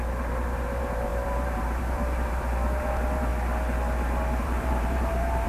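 Electric drive of a Ford Skyliner retractable steel hardtop running as the roof rises out of the trunk: a steady mechanical whine that slowly climbs in pitch.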